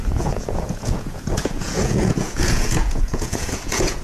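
Box cutter slitting packing tape on a cardboard shipping box, with irregular scrapes, taps and rustles of the cardboard and tape as the flaps are worked open.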